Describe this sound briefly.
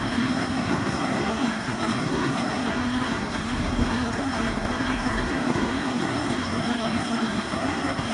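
Metal lathe turning a hard steel bar: the spinning chuck and the tool cutting the steel make a steady machining noise with a thin, steady high-pitched whine over a low hum.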